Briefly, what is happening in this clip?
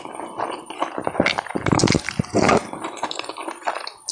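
Close-miked eating sounds.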